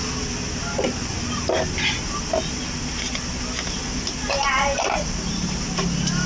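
Short plastic clicks and knocks as wire connectors are handled and pushed onto a refrigerator's inverter control board, over a low steady hum, with a brief voice about halfway through.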